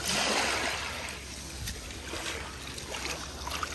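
Water sloshing and splashing as toy cars are moved through a pool of water, swelling about half a second in, over a low steady hum.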